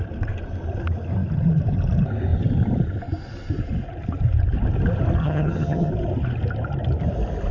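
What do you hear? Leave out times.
Seawater sloshing and splashing with a low rumbling noise as waterlogged rubbish is dragged up out of a harbour.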